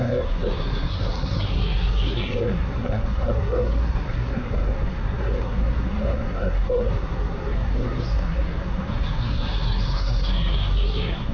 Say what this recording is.
Soundscapes > Nature
Cardiff - Stone Circle, Bute Park 01
City, urban